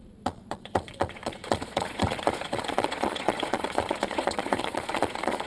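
Crowd applause: a few scattered claps start about half a second in and quickly swell into steady, dense clapping.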